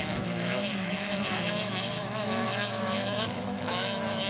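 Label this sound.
race car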